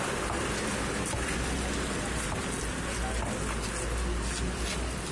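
A basketball bouncing on concrete, a sharp knock about once a second, over a steady outdoor hiss.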